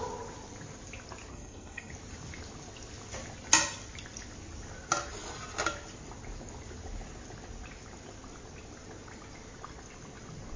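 Kachoris deep-frying in oil with a faint, steady sizzle. A sharp metallic clink about three and a half seconds in and two lighter clicks a second or two later as a wire skimmer lifts a fried kachori out onto a plate. The sound cuts off suddenly near the end.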